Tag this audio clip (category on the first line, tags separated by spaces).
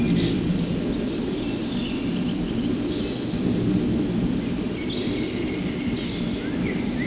Soundscapes > Nature
data-to-sound Dendrophone raspberry-pi soundscape nature alice-holt-forest artistic-intervention weather-data natural-soundscape sound-installation